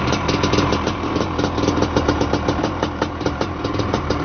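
Honda two-stroke motocross bike engine idling on its stand, with a rapid, uneven popping from the exhaust several times a second.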